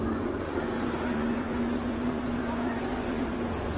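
Outdoor sports-ground ambience: a steady low rumble with shouting voices. A flat, steady tone holds from about a second in until just before the end.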